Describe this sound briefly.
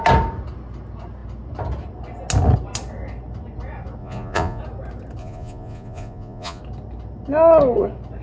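Irregular sharp knocks and clanks of cooking at a gas stove: eggs tapped against a cast iron skillet and the pan clanking, one knock with a brief metallic ring.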